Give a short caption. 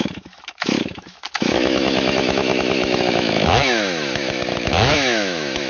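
Stihl 500i chainsaw started by its pull cord.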